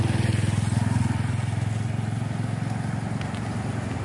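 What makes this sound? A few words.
motorcycle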